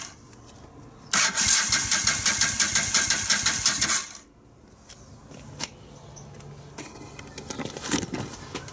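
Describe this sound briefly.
V-twin motorcycle's electric starter cranking the engine on a low battery: two short stabs at the starter.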